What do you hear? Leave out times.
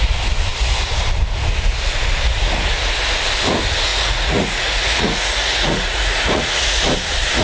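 LMS Fowler 3F 'Jinty' 0-6-0T steam locomotive pulling away with a passenger train under load.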